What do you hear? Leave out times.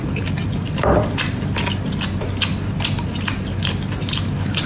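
Eating seafood.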